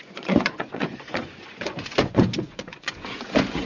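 A pickup truck's door being unlatched and opened, followed by a series of knocks and thuds as someone climbs into the cab.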